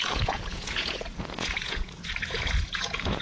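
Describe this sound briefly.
Wet mud and muddy water squelching and sloshing as hands dig and scoop into a flooded hole in a mud field, with irregular splashes and sharp little clicks throughout.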